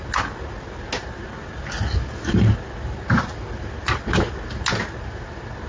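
About seven sharp clicks and light knocks of pliers and wires being handled against a plastic blender housing, spread irregularly; the loudest, a duller knock, comes near the middle.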